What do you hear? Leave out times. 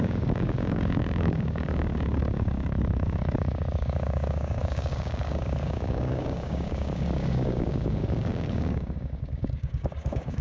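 Two-wheel walking tractor's engine running steadily as the machine drives across grass, its pitch shifting a little with the load.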